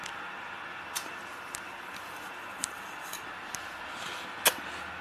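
Freezer frost crunching in a few sparse, sharp cracks over a steady hiss, the loudest crack near the end.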